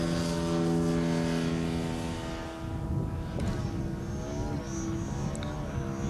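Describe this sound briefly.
Turnigy Rotomax 50cc electric motor and propeller of a radio-controlled Pitts Special biplane flying overhead, giving a strong, steady pitched drone.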